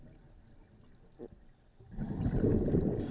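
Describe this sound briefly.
Scuba diver breathing through a regulator underwater: a short hiss on each inhale.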